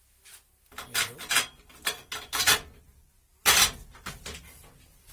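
A sheet-metal door in a steel frame being handled: a run of sharp knocks and rattles, the loudest about three and a half seconds in.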